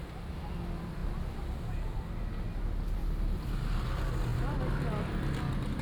Kailan Rd., Toucheng Township - soundwalk
Walking through the streets in different, Traditional market town, Very hot weather, Traffic Sound
7 July, ~10:00